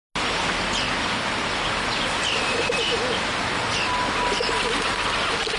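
Rock pigeons cooing low among short high peeps from mallard ducklings. A brief clatter of wing flaps comes near the end.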